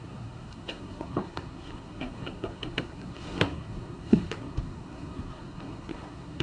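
Scattered soft taps, clicks and rustles of a cat batting at a feather wand toy and its cord around a turf-covered scratcher on carpet, with a couple of louder knocks near the middle. A low steady hum sits underneath.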